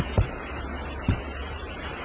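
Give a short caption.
Hand digging and pounding in hard earth.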